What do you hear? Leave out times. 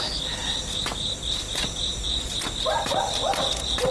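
Crickets chirping steadily in a fast, even pulse, with a few scattered sharp clicks such as footsteps.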